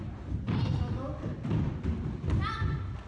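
Bare feet thudding on a wooden dojo floor about once a second as karate students step and kick in unison. A voice calls out about two and a half seconds in.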